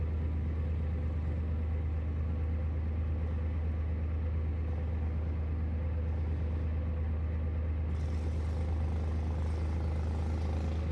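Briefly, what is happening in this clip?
Small off-road engines running: a steady, deep engine idle close by, with a child's mini bike and an ATV running on the trail.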